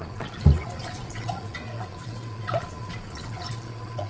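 Whisk stirring milk into a flour roux for a white sauce in an enamelled cast-iron pot: soft liquid sloshing with light scattered taps of the whisk. A single dull thump about half a second in.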